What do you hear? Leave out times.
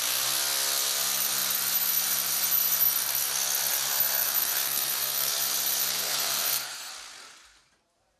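Electric power chisel (hammer drill in chisel mode) chipping plaster out of a wall corner. It starts and stops in three short bursts.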